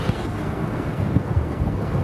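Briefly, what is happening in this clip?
Trucks driving past with heavy wind rumble on the microphone, and voices of people calling out over the vehicle noise.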